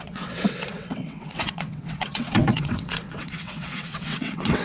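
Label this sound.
ratchet wrench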